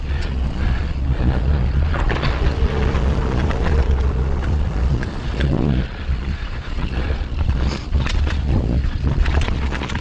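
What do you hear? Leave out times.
Steady wind rumble on the microphone of a mountain bike riding downhill, with frequent sharp rattles and knocks as the bike runs over rough trail.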